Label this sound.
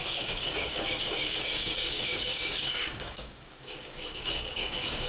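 knife sharpening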